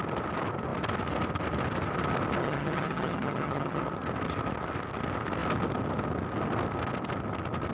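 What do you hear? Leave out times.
Wind rushing over a phone microphone held out of a moving car's open window, mixed with steady road and tyre noise, loud and unbroken, with a steady high whine.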